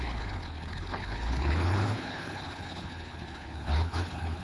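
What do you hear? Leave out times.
Renault 981-4 tractor's diesel engine working under heavy load, its revs rising, sagging and recovering as it strains to pull a tree over.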